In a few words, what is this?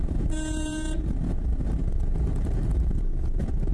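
vehicle horn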